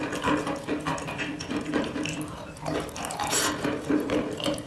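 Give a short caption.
Close-up wet crunching and chewing of a block of chalk soaked in chalk paste, with many sharp crackles and sticky, squelchy mouth sounds, and a few louder crunches.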